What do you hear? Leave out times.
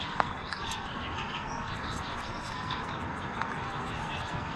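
Small birds chirping in short, scattered calls over a steady low background noise.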